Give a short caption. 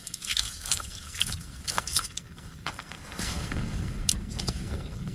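Water sloshing, trickling and dripping in a vessel as food is washed by hand, with many small irregular splashes and clicks.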